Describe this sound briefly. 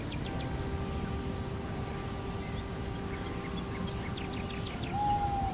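Wild birds chirping and calling: scattered short high chirps and a few brief whistled notes over a steady low rumble of background noise.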